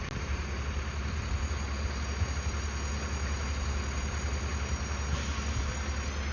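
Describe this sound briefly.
Motor yacht's engines running at low speed as it manoeuvres close by: a steady deep rumble.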